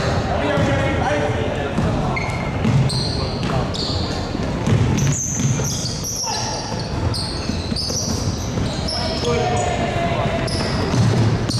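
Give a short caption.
A basketball game on a hardwood court in a large indoor hall: the ball bouncing, sneakers squeaking on the floor and players calling out.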